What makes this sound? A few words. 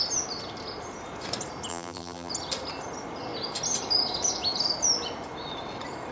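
songbird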